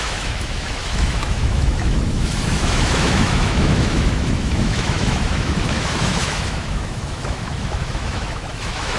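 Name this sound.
sea waves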